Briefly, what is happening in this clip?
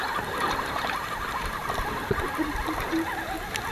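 Fishing reel being wound in while a hooked fish is played: a faint, even, grainy whirr.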